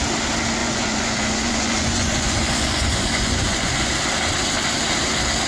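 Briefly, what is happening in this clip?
A dump truck's diesel engine runs steadily as a load of crushed stone pours out of the open tailgate onto the ground in a continuous stream.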